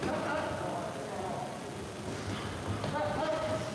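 Indistinct voices talking in the background, heard in snatches over the low hum of a large room.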